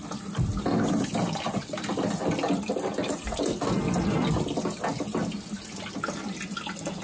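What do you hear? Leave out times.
Water running from a steam boiler's drain hose into a plastic bucket, with scattered clicks and knocks as the hose and valve are handled. The boiler is flooded and being drained down through a partly clogged drain.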